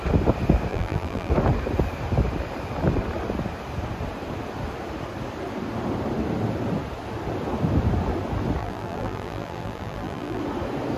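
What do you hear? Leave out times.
Rumbling railway-station platform noise around a stationary E233 series electric train.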